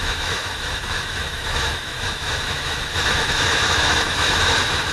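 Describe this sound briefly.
Honda CBR600F3's inline-four engine running while riding, mixed with wind rushing over an action camera on the moving motorcycle.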